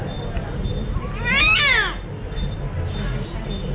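A newborn baby gives one short cry about a second in, rising and then falling in pitch.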